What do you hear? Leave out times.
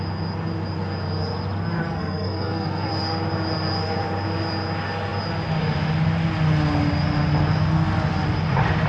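Fendt 820 tractor driving a JF 1100 trailed forage harvester chopping grass, with a John Deere 7310R tractor running alongside: a steady engine drone under a high steady whine from the harvester. It grows louder.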